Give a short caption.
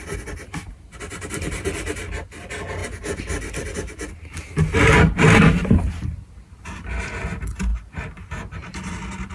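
Sharpie marker scratching and squeaking faintly over a hockey stick's shaft in short irregular strokes as the printed lettering is traced over.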